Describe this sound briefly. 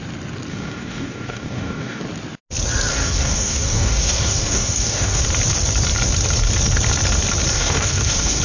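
Marinated chicken pieces deep-frying in hot oil in a wok: a steady sizzling hiss of bubbling oil.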